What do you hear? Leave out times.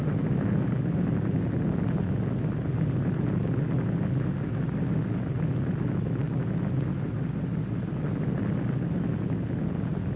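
Explosion sound on the soundtrack of underwater atomic bomb test footage.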